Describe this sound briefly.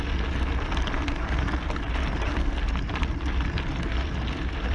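Scott Spark Comp mountain bike rolling downhill on a gravel road, its knobby tyres crunching and crackling steadily over loose stones, with a low wind rumble on the microphone.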